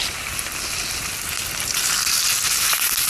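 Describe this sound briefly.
Small whole, unpeeled new potatoes frying in a steel pan over a campfire.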